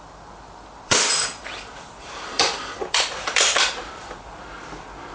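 An SMK XS36-1 underlever spring-piston air rifle fires once about a second in: a single sharp crack with a brief metallic ring. About a second and a half later come several smaller mechanical clicks and clacks as the rifle is handled.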